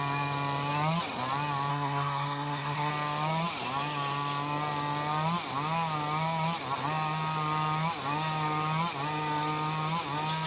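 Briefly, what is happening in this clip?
Homemade cart-mounted circular saw ripping mahogany planks.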